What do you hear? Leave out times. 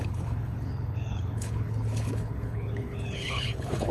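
River water splashing and trickling as a hand moves in it, with small birds chirping a few times.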